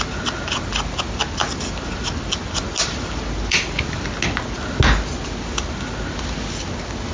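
Light tapping and clicking of a small ink pad being dabbed against a cardstock piece, then a few sharper knocks about halfway through as the ink pad is set down on the cutting mat and a glue bottle is picked up. Faint room tone for the last couple of seconds.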